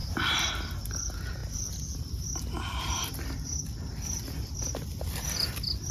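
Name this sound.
insect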